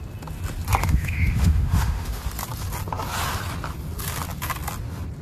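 Dry sand-cement being crushed and crumbled by hand in a plastic tub. Grit crunches and falls, with irregular sharp knocks from chunks pressed against the tub, over a low rumble.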